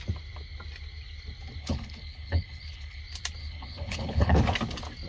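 Night insects, crickets among them, calling steadily, over scattered small clicks and knocks as branches are pushed aside from a boat. A louder rustling knock comes about four and a half seconds in.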